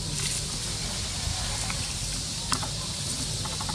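Forest ambience: a steady high insect hiss over a low rumble, with a few faint sharp clicks, the clearest a little before three seconds in and a short run of them near the end.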